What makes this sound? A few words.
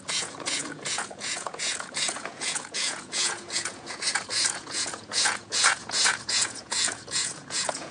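water spray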